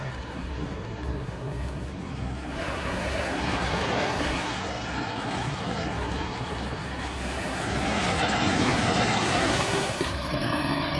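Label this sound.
ocean waves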